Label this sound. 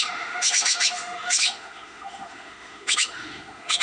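myna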